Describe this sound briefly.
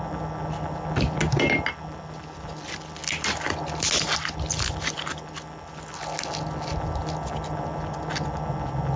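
Glossy pink glitter slime being pulled out of its plastic egg container and worked by hand.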